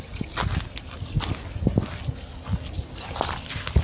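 A cricket chirping: a steady run of evenly spaced high, short pulses, with a few scattered soft crackles beneath it.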